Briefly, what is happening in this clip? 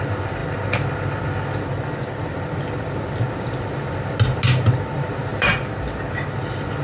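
Metal spoon clinking against a stainless steel food mill full of cooked tomatoes.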